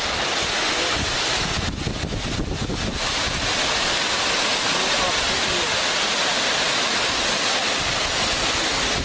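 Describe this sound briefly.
Waterfall cascading down granite boulders: a steady rush of falling water.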